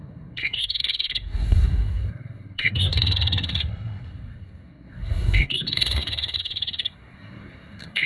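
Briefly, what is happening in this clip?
Canary singing.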